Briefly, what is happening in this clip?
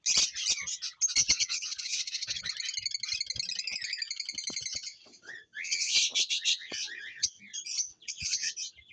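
A flock of budgerigars chattering with dense, rapid high chirps and warbles that go on almost without a break.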